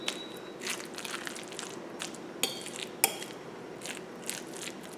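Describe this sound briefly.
Metal spoon mixing and mashing guacamole in a bowl: soft, irregular scraping and squishing, with a few ringing clinks of the spoon against the bowl.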